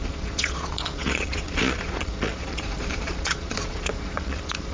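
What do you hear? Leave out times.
Close-up crunching and chewing of small fish-shaped crackers: crisp, irregular crunches with bites in between.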